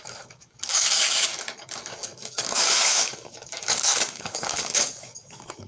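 Clear plastic bags crinkling and rustling as they are handled and unfolded, in several separate bursts.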